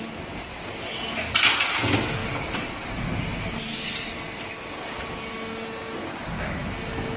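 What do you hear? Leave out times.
Plastic injection moulding machine running a PET preform mould through its cycle of opening and closing. A steady two-tone machine hum breaks off and resumes several times.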